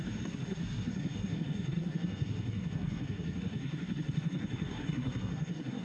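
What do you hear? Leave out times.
Several Boeing CH-47 Chinook tandem-rotor helicopters running at close range as they lift off and hover with slung loads.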